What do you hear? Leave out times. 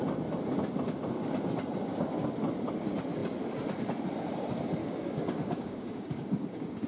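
PKP EU07 electric locomotive and its passenger coaches passing.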